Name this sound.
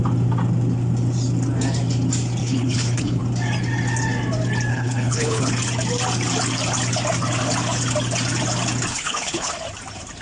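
hum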